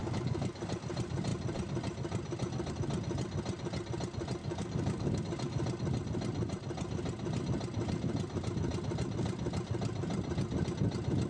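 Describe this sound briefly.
Motorized outrigger boat's engine running steadily at an even speed, with a rapid, unbroken firing rhythm.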